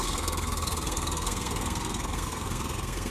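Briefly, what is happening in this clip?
Diesel engines of a mobile crane and a tractor idling steadily, with no sudden knocks or changes.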